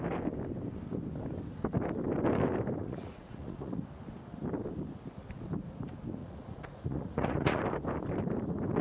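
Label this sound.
wind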